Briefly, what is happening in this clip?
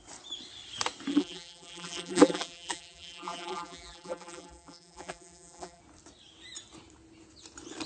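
Fishing tackle and a backpack being handled: rustling with scattered clicks and knocks.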